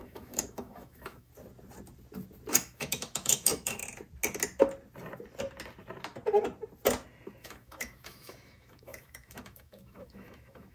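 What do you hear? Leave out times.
Irregular clicks, knocks and rattles of a generator's carburetor, with its hoses and linkage, being handled and worked loose by hand.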